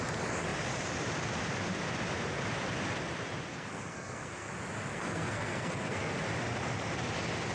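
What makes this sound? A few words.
ambient noise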